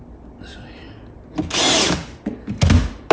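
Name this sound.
drill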